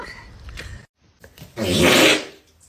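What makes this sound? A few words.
fart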